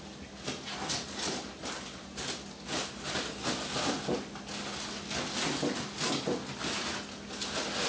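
Irregular rustling, clicks and light clatter of plastic ziplock bags and kitchen items being handled and put away, over a steady low hum.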